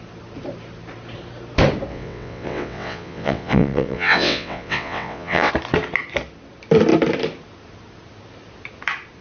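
Plastic food tubs and their lids being handled on a countertop, with a metal spoon clinking. A sharp knock about two seconds in is followed by a busy stretch of knocks and plastic rustling, then a single click near the end.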